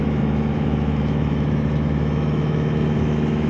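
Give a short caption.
Steady engine and road hum of a vehicle moving through city traffic, heard from inside the vehicle.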